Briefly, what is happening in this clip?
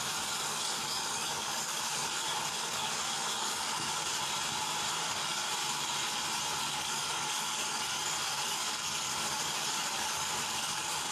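Steady rushing hiss of heavy rain, even and unbroken.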